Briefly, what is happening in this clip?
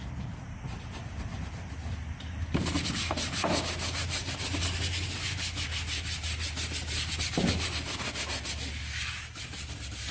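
Stiff-bristled wheel brush scrubbing wet, foamed-up degreaser over engine parts.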